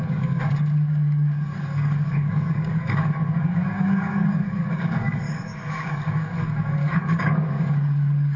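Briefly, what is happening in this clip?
Scorpion automated side-loader refuse truck's engine and hydraulics running with a steady low hum while the side arm lifts and tips a wheeled cart, with a couple of sharp knocks.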